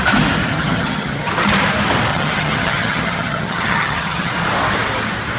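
Ice hockey play in an arena: steady rink noise with sharp clacks of stick and puck, three in the first two seconds, the loudest a little under two seconds in.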